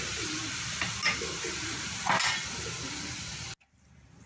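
Turmeric and garam masala sizzling in hot oil in a kadhai, with a steady hiss and three sharp knocks of a spatula against the pan, the last the loudest. The sound cuts off suddenly near the end.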